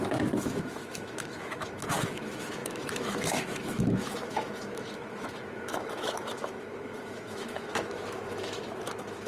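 Hands handling cardboard trading-card boxes: scattered taps, knocks and scrapes as the inner boxes are lifted out of the opened display box and set down, the loudest a dull knock about three and a half seconds in.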